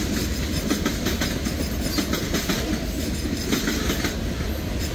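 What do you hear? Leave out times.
Manifest freight train's covered hoppers and tank cars rolling past close by: a steady heavy rumble of wheels on rail, with a regular clickety-clack as the wheels cross rail joints.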